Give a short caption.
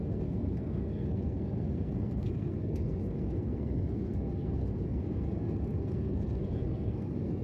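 Aircraft engine and airflow noise: a steady low rumble that holds an even level, with no rise or fall in pitch.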